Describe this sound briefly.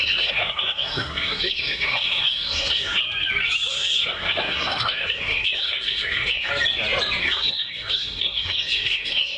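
White-rumped shama (murai batu) singing in a contest cage: a continuous, dense stream of quick whistles, trills and harsh notes, with other caged shamas singing over one another around it.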